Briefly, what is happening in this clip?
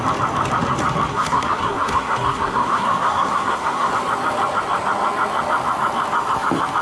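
Dapol model GWR Terrier tank locomotive running along model track: a fast, even beat of pulses that grows louder as it draws near.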